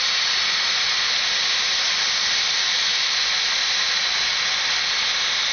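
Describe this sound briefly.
Boeing 757-200's twin jet engines running at low taxi power as the airliner rolls in toward the gate: a loud, steady jet rush with a high, steady whine.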